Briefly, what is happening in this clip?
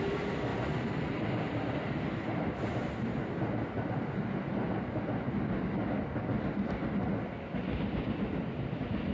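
Nagoya Rinkai Rapid Transit 1000 series electric train accelerating.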